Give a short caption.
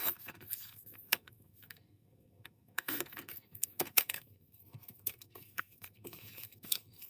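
Paper being handled: a photo print cut on a sliding paper trimmer.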